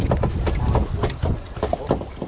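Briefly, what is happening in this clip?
Dense, irregular clicking and tapping close to the microphone, over a low rumble of wind buffeting the microphone.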